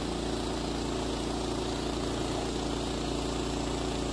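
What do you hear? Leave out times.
Woodland Mills HM126 portable bandsaw mill's 14 hp gas engine running at a steady pitch while the band blade cuts a board from a Douglas fir log.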